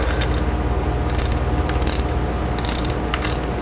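Hand ratchet wrench clicking faintly as the IDG quad ring bolt is turned down, with fine quick pawl clicks and a few louder bursts of clicking in the second half.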